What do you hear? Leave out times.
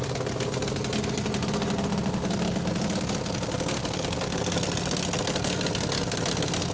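A small dragster's engine idling steadily.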